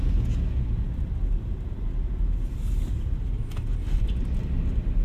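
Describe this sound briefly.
Cabin noise of a 2003 Suzuki Escudo on the move, its 1.6-litre G16B four-cylinder engine and the road making a steady low rumble.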